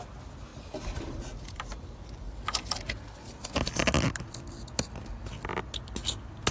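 Plastic wiring-harness connectors being handled and pushed together by hand: light plastic clicks and scraping, with a louder scrape about three and a half seconds in.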